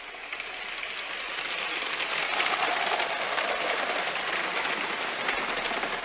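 Gauge 1 model train running past on garden track, its wheels clicking rapidly over the rail joints. The sound grows louder over the first few seconds as the coaches come closer.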